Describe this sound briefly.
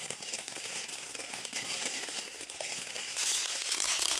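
'Böse Lehrer' volcano ground-fountain firework burning: a dense, steady rushing hiss of sprayed sparks.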